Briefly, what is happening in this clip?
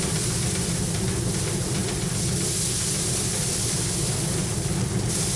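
Paddy threshing machine running steadily: a constant low hum from the spinning drum, with a hiss that swells and fades as bundles of rice straw are pressed against it to strip the grain.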